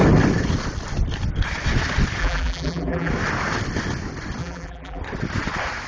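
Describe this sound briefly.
Wind rushing over a phone's microphone while skiing downhill, buffeting in uneven surges.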